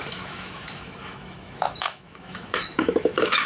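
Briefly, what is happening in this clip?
Hard tools handled and set down on a surface.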